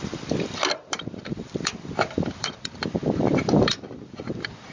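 Fuel filler flap of a 1961 Hillman Super Minx being worked by hand: several sharp metal clicks and taps as the flap is opened and snapped shut, the loudest about a second in and near four seconds in.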